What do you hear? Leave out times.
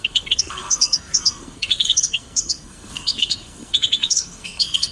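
European goldfinch singing: fast twittering phrases of high chirps and trills, one after another with only short pauses between them.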